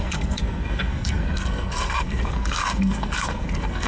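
Close-up chewing of crispy fried food (onion rings and fries): a string of short, sharp wet clicks and crackles from the mouth, over a low steady rumble.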